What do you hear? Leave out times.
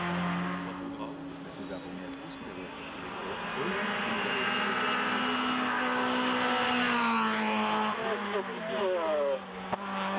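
Renault Clio 2 RS's 2.0-litre four-cylinder engine revving hard as it climbs the hill, its pitch stepping down at each upshift.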